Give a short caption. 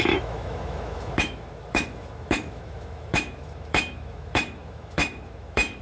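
Blacksmith's hammer striking hot coil-spring steel on an anvil while forging a knife blade.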